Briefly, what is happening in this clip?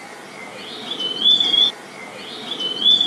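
A cow mooing.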